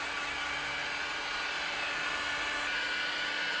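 Electric heat gun running, its fan blowing hot air in a steady, even rush with a faint steady hum underneath, used to heat crackle-effect spray paint so it cracks.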